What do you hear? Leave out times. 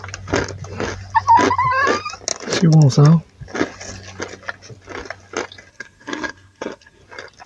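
Cornstarch being chewed, a dry crunching with many short irregular cracks.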